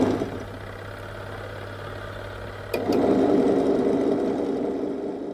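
Twin-tub washing machine wash motor driving the pulsator through a V-belt: it runs down and stops about half a second in, leaving a low hum, then with a click it starts again about three seconds in and runs on, the wash timer stopping and restarting the motor, as it does to reverse the pulsator.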